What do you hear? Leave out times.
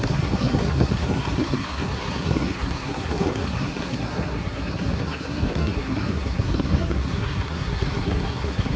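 Single-cylinder engine of a two-wheel walking tractor (power tiller) running steadily with a fast low chugging.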